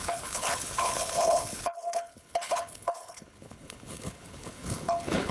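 Maize, peas and sausage frying in a pan while a utensil stirs and scrapes against the metal, giving short ringing squeaks. The sizzle drops out for about a second and a half around one and a half seconds in.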